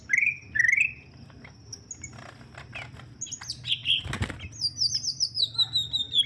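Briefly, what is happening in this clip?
Caged green leafbird (cucak ijo) singing loudly: rapid chattering runs of repeated notes, trills and falling whistled phrases, in bursts with short pauses between them.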